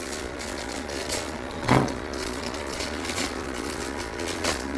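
Thin plastic packaging bag crinkling as it is cut open with scissors and pulled off a small toy. There are two sharper clicks, about two seconds in and near the end.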